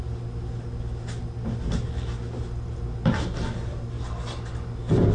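Channel-lock pliers clunking on a bathtub spout as it is turned. There is a light knock about two and a half seconds in and a louder clunk a couple of seconds later.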